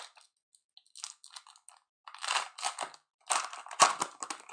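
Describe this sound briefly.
Wrapper of a trading card pack crinkling and tearing as it is ripped open by hand.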